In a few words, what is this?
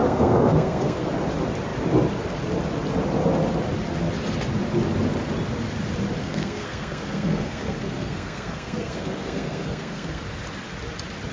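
thunder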